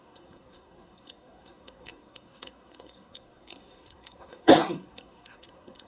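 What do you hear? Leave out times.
Small metallic clicks and scrapes of a lock pick and tension wrench working a lock.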